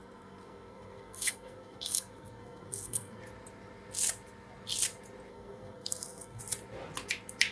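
Green chillies being cut into a bowl of mashed potato: a string of short, crisp snips at irregular intervals, about one a second and coming quicker near the end, over a faint steady hum.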